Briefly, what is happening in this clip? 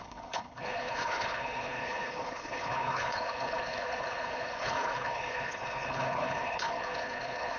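Benchtop drill press running steadily with a whine as it drills into a cleaver's steel tang.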